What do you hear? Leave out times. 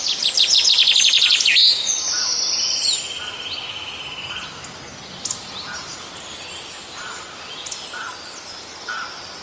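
Many birds chirping and singing with short high calls and trills.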